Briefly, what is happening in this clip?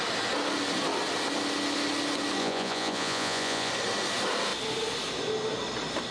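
Factory machinery running.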